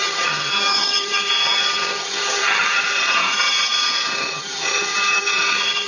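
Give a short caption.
Mini CNC router spindle running with a steady whine as its engraving bit cuts into a rod of red material turning on the rotary axis, carving it into beads. The cutting noise wavers as the bit moves, with a few brief dips.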